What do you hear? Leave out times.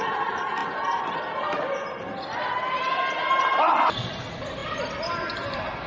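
Live basketball game sound in an echoing, nearly empty gym: a ball bouncing, short squeals of sneakers on the hardwood and players calling out.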